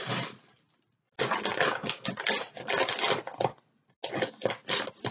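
Crinkly plastic packaging from a diamond-painting kit being handled, crackling in three bursts of quick clicks and rustles with short pauses between.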